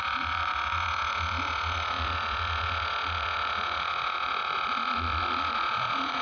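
Small DC motor of a homemade mini lathe running steadily with a constant whine and a low hum, spinning a foam fishing float.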